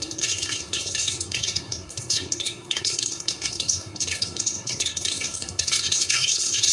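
Groundnut and sesame oil heating in a metal kadai, crackling and spitting with many small pops that thicken into a steadier sizzle near the end; the cook puts it down to a little water in the oil. A low steady hum runs underneath.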